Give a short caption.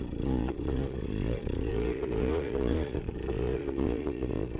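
A small motorcycle's engine running under load off-road, revving up and down with the throttle through mud and water, with its pitch rising and falling throughout.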